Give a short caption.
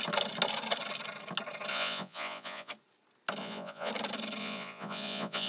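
Rubber ink brayer rolled over a carved wooden relief block, laying on black ink.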